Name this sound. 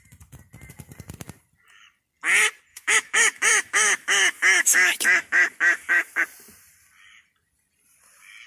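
duck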